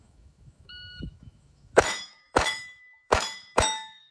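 Shot-timer beep, then about a second later five rimfire (.22) pistol shots about half a second apart. Each shot is followed by the ring of a steel target plate being hit.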